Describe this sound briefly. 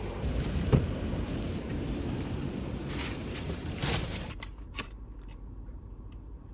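Outdoor traffic noise beside a parked car.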